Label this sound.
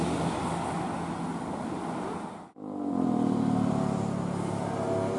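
bus horn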